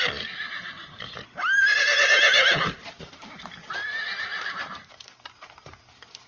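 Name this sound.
animal calls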